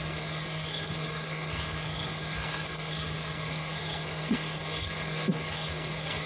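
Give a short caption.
Crickets chirping steadily at night over a low steady hum, broken by a few short sudden noises.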